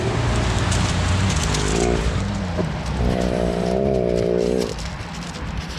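Sled-dog huskies vocalising: a short whine about two seconds in, then a longer wavering whine-howl of more than a second. Both run over a steady low rumble.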